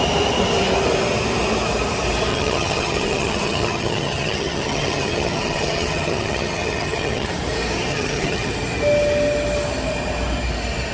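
Metro train running in the station, a steady echoing rumble with faint high wheel squeal. A short beep sounds about nine seconds in.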